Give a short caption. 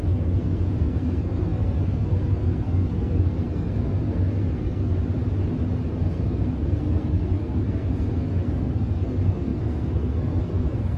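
Steady low rumble and hum of an Alstom Movia R151 metro car's cabin noise, even and unbroken.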